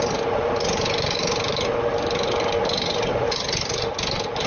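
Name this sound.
wood lathe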